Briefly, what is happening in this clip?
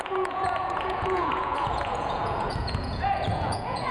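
Gym sound during a basketball game: a basketball bouncing on the hardwood floor and players' and spectators' voices echoing in the hall.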